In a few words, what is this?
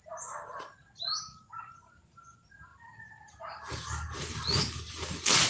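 bird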